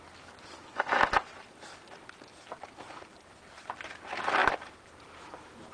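Young Šarplaninac puppies feeding from a metal bowl: small clicking, lapping and chewing noises throughout, with two louder scuffing noises of about half a second each, about half a second in and about four seconds in.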